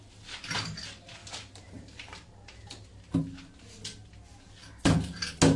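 Knocks and clatter from hands working PVC pipe fittings on a monoblock water pump: scattered scrapes and taps, then two sharp knocks about half a second apart near the end, the loudest of all.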